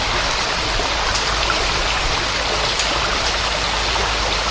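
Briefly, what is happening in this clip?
Shallow forest stream running over stones: a steady rush of flowing water with small splashes now and then.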